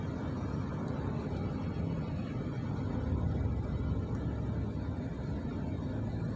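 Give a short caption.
Steady road and engine noise heard from inside a moving car's cabin: a continuous low rumble of tyres and engine while driving.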